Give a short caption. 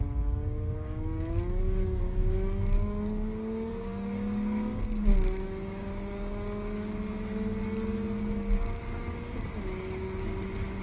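Peugeot 208 GTI's 1.6-litre turbocharged four-cylinder heard from inside the cabin at hard acceleration.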